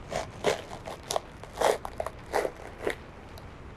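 Soft crinkling and crunching of something being handled: about eight short crackles over the first three seconds, the loudest near two seconds in.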